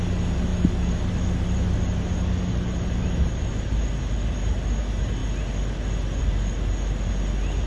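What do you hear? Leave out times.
A low, steady engine hum with a rumble underneath.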